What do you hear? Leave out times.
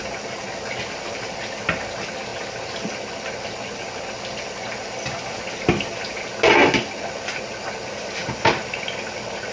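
A pan of pork adobo simmering on the stove with a faint steady bubbling. A handful of sharp clinks and clanks of a glass lid and a utensil against the skillet come through it.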